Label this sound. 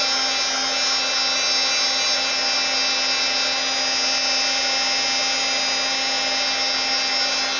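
heat gun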